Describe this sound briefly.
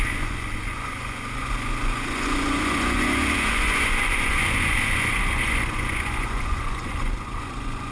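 Suzuki DR-Z400S dual-sport motorcycle's single-cylinder four-stroke engine running under way.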